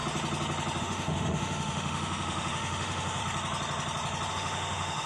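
Small fishing boat's engine running steadily at an even speed, a constant low hum with a fast, regular pulse.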